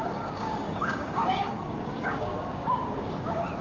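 Dogs barking and yipping in short, scattered calls over a murmur of voices.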